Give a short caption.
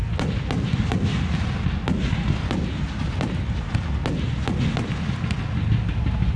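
Aerial fireworks display: shells and comets bursting in a rapid, irregular string of sharp bangs over a steady low rumble.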